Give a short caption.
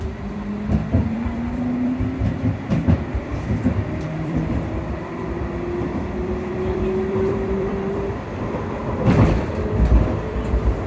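Inside a CAF Urbos 3 tram as it accelerates.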